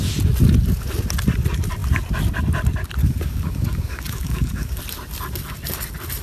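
Dog panting and sniffing close to the ground: quick, short breaths over a low rumble.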